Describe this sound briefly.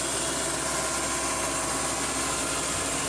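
Baker Model 3650E band sawmill running with a steady mechanical drone.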